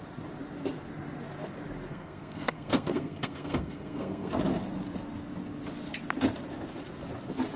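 Knocks and clatter of luggage and footsteps as passengers crowd through a train's vestibule to the door, including a hard-shell suitcase being handled, over a steady low hum. The sharpest knock comes near the end.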